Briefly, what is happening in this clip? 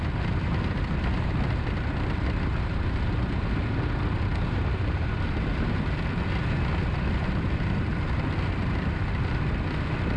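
Predator 420cc 13 hp single-cylinder four-stroke engine on a longtail mud motor running steadily under way.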